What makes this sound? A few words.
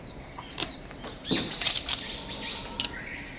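frying oil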